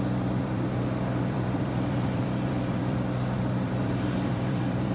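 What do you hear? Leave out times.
Steady drone of a light propeller plane's engine and propeller, heard from inside the cabin.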